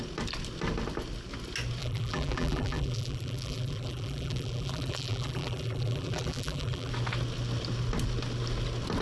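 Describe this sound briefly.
A pot of sour-soup broth simmering while handfuls of vegetables are dropped in.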